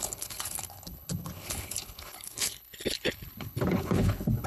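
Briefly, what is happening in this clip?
Car keys jangling and clicking as they are handled in a car's cabin.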